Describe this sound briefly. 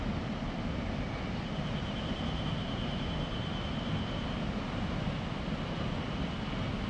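Steady rush of a waterfall and mountain stream, changing abruptly at cuts.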